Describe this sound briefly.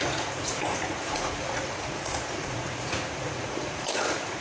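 A pit bull eating raw chicken feet and giblets from a plastic bowl: irregular wet chewing, smacking and crunching of bone.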